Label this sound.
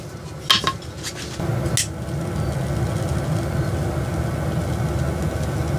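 firewood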